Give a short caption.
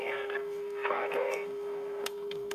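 Portable NOAA weather radio with AM band giving a steady hum-like tone, with faint voice-like sounds.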